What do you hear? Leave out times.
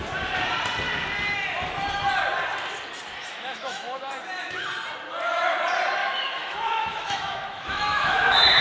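Volleyball rally in a large gym: the ball struck and bouncing on the hardwood floor amid players' shouted calls.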